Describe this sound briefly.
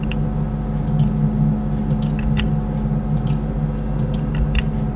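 Irregular clicks of a computer mouse and keyboard, single and in short clusters, over a steady low hum.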